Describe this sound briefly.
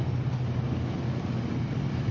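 Bilevel commuter train coaches rolling past close by: a steady, loud rumble of steel wheels on rail with a low drone underneath.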